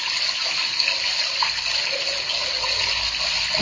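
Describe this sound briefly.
Steady, even rush of waterfall sound, the water noise kept on to stimulate a caged coleiro (double-collared seedeater) to sing.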